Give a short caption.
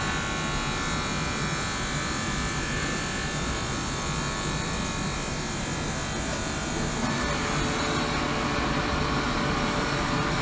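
Ultrasonic cleaning tank running.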